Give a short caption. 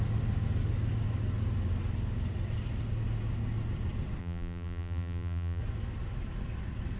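Railroad train running by, its diesel locomotive engines giving a steady low rumble.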